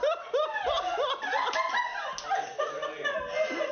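A woman laughing loudly and uncontrollably in quick repeated ha-ha pulses, about four a second, which run together into longer wheezing laugh sounds in the second half.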